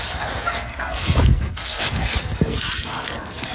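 A dog's vocal sounds close to the microphone, with scuffling and a few thumps in dry leaves on the ground.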